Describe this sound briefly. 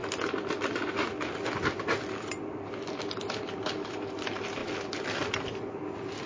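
Plastic courier mailer and bubble wrap crinkling and rustling as the parcel is cut open with scissors and the bubble-wrapped package is pulled out.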